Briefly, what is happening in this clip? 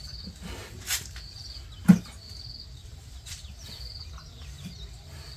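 Scattered clicks and knocks of a plate-loaded dumbbell during one-arm rows.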